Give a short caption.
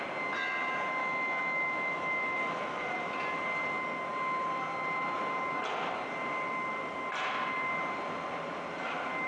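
Induction melting furnace running at 450 kW.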